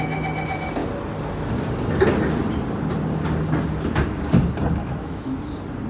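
SMRT C151C train's door-closing warning: rapid beeping for about a second and a half, then the sliding passenger doors closing, with knocks and a final thump about four seconds in as they shut.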